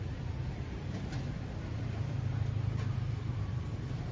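Road traffic rumbling, with a heavy vehicle's engine growing louder about two seconds in.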